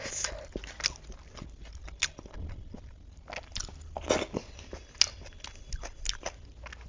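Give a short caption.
Close-miked chewing of soft mashed rice and potato, with frequent sharp wet mouth clicks and smacks.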